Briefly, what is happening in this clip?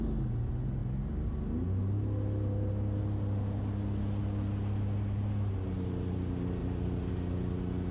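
Sea-Doo personal watercraft's supercharged three-cylinder four-stroke engine running at slow cruising speed.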